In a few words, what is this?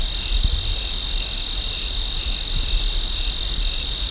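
cricket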